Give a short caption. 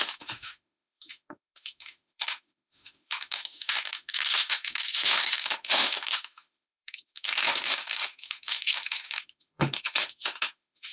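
Plastic wrappers of Panini Mosaic football cello packs being torn open and crinkled by hand, in repeated stretches of rustling and tearing separated by short pauses.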